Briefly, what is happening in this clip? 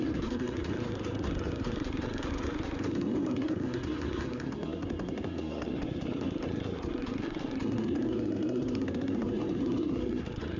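Dirt bike engine running at low speed over rough ground.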